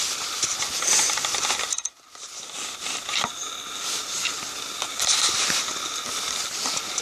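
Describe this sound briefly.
Handheld camera ambience on a wet forest floor: scattered light crackles and soft steps with handling noise.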